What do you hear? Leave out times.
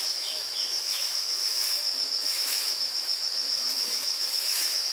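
Insects trilling steadily in one continuous high-pitched buzz.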